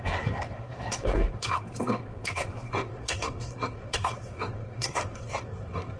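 A man swallowing a gulp of a drink, then smacking his lips and tasting it, with short wet mouth clicks about two or three a second.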